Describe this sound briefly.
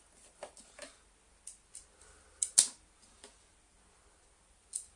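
Parts of an Electrolux Slimline 185 vacuum cleaner being handled and pressed back into place: scattered, irregular sharp clicks and knocks.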